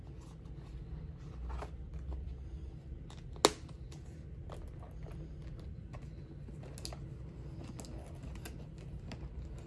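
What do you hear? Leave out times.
Small handling sounds of a Louis Vuitton Damier Azur canvas wallet being folded and pressed shut on a table.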